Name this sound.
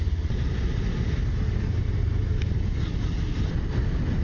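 motorcycle engine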